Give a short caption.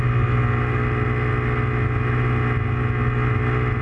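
Honda Grom's small single-cylinder engine running steadily at cruising speed, heard from the bike itself, its note holding fairly even with only slight shifts in pitch.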